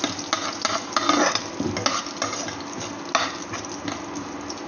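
Whole spices and dried red chillies sizzling in hot oil in a steel kadai while a metal spoon stirs them, scraping and clinking against the pan at irregular moments: the tempering (phoron) for moong dal.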